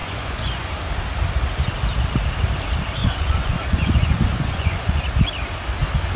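Outdoor riverbank ambience: small birds chirping repeatedly in short calls, over a low rumble and buffeting on the microphone that is strongest through the middle.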